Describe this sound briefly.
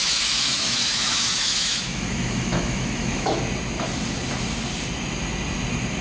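Compressed air hissing steadily from a blow-off lance as the powder booth walls are blown clean during a colour change.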